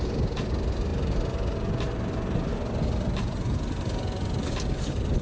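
Heavy diesel engine running steadily at idle, a dense low rumble, with a few sharp knocks or clicks scattered through it.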